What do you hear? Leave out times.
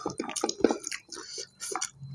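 Close eating sounds picked up by a clip-on microphone: chewing with wet mouth clicks, and fingers scooping rice across a plastic plate.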